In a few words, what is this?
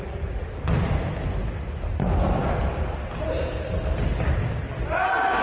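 ball kick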